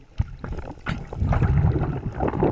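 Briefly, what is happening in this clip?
A scuba diver breathing through a regulator underwater.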